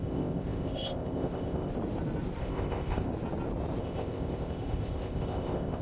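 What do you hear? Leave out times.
Steady noise of a long convoy of SUVs and jeeps driving past on a highway, heavily buffeted by wind on the microphone.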